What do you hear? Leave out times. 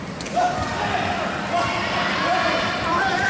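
Shouts from a kempo randori bout, echoing in a large hall.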